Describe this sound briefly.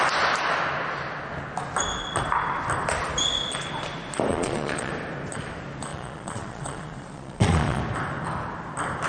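Celluloid-type table tennis ball struck by rubber bats and bouncing on the table in rallies: short, sharp pings and knocks at irregular intervals, over a background of voices in the hall.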